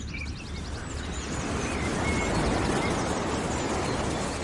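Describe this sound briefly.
Nature ambience.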